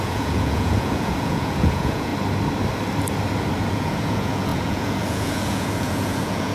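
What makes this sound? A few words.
background noise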